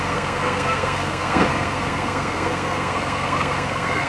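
JCB backhoe loader's diesel engine running steadily as the machine is driven off the truck, with one short knock about one and a half seconds in.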